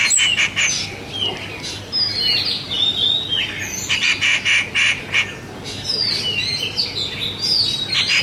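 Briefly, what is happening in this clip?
Small birds calling outdoors.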